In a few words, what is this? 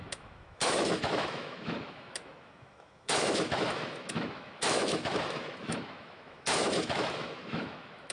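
rifle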